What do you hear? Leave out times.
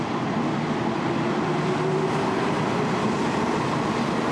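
Nishitetsu electric train running past along the station platform.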